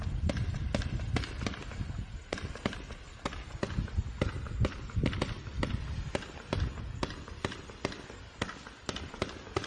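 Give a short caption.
A 49-shot consumer firework cake firing 0.8-inch tubes of blue go-getter (moving star) shots.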